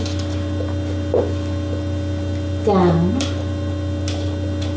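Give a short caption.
Steady low electrical hum.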